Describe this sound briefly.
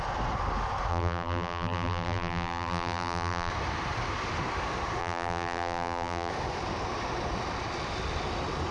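Drift trike running fast downhill on asphalt: a steady rolling rumble from the wheels on the road, with wind rushing over the handlebar-mounted microphone.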